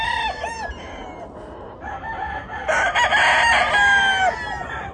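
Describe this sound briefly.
Several gamefowl roosters crowing one after another and over each other, with clucking between the crows.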